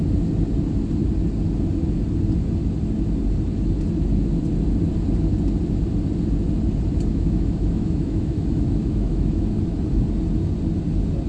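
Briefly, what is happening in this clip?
Steady, low rumble of engines and rushing air inside the cabin of an Airbus A320-family airliner descending on approach to land.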